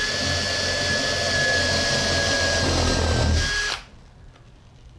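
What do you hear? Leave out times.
Power drills boring into 2x4 lumber, including a pocket-hole bit run through a jig.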